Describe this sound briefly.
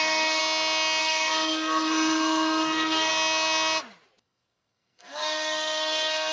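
Mastercraft handheld electric heat gun running with a steady whine while it shrinks heat-shrink tubing over soldered wire joints.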